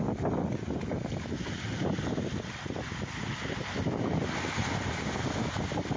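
Wind buffeting the microphone over small waves breaking on a sandy shore.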